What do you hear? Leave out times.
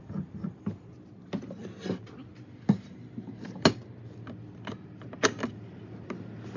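Wooden boards and corner clamps being handled on a wooden workbench.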